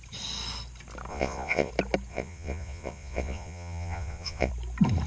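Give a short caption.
Heard underwater.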